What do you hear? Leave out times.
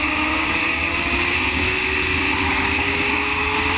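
Racing motorcycle's engine heard from onboard at track speed, its pitch sliding up and down several times as the rider works the throttle and gears through corners and straights, over a steady rush of wind noise.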